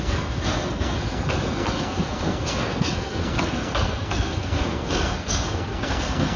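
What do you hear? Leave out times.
Autorack freight cars rolling past.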